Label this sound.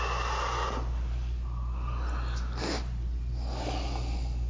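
breathing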